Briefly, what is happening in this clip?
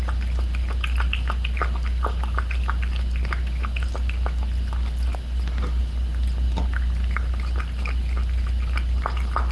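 Siamese cat lapping water from a glass mug: a quick, steady run of small clicks from its tongue, over a low steady hum.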